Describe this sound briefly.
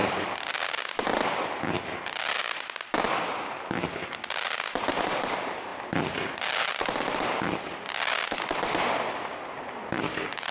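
Weco Midnight Madness 167-shot compound fireworks battery firing.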